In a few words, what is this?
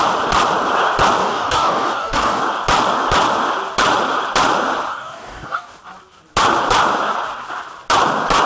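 pistol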